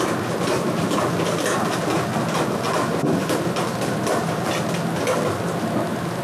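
Plush walking toy dog's battery-driven mechanism clicking and ticking irregularly, a few light clicks a second, with one sharper click about three seconds in.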